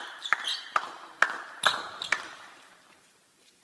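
Table tennis ball clicking in a sports hall, about six sharp clicks roughly half a second apart, each with a short ring from the hall, dying away after about two and a half seconds.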